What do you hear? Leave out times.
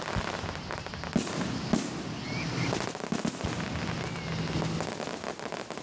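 Aerial firework shells bursting: sharp booms.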